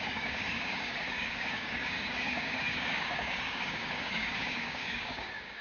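Rajdhani Express LHB passenger coaches running past at speed close by: a loud, steady rush of wheels on rail with some clickety-clack. It fades near the end as the last coach goes by.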